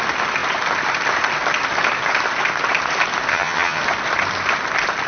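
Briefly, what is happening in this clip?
Audience applauding.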